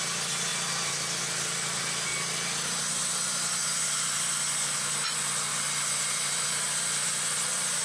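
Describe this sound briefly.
Wood-Mizer LT15 Go portable bandsaw mill running steadily at high throttle, its band blade sawing a hemlock log into siding boards.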